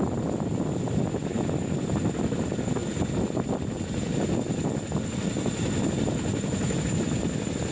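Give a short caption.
CH-47 Chinook tandem-rotor helicopter hovering low over water: a loud, steady, rapid chop of the rotor blades over the hiss of rotor-wash spray, with a steady high whine.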